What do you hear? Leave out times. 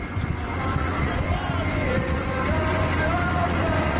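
Lifted mud-truck engines rumbling with throttle blips.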